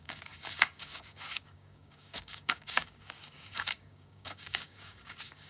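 Irregular light clicks and taps, about three a second, with a faint steady low hum beneath.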